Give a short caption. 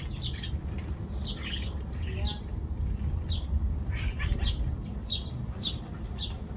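A flock of sparrows at a bird feeder chirping in short, repeated notes, with wings fluttering as birds come and go. A low steady rumble underneath.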